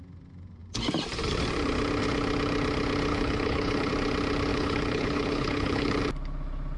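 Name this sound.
excavator engine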